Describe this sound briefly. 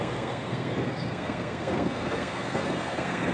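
Passenger train departing.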